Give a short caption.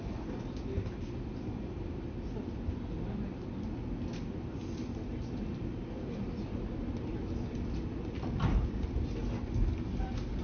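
Inside a JR 103-series electric train: a steady hum and rumble.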